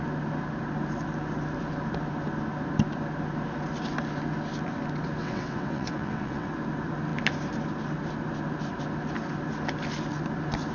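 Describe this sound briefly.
Steady background hum, with a few faint taps and rustles of paper being pressed down and handled by hand.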